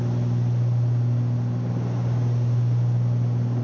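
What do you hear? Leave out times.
Twin-engine Cessna 310Q in flight: the steady drone of its two six-cylinder Continental piston engines and propellers, heard in the cabin.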